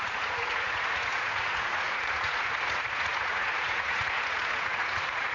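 Large audience applauding, a dense and steady clapping.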